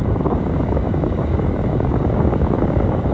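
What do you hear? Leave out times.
Steady low rumble of a car driving slowly over a snow-covered road, heard from inside the cabin.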